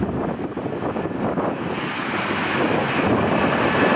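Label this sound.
train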